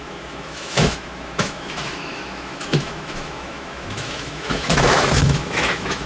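Several separate knocks and thuds, then a burst of handling noise and a thump about five seconds in as a shrink-wrapped box of baseball cards is set down on the table.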